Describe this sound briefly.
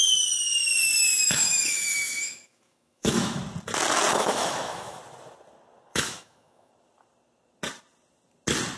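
Consumer aerial fireworks.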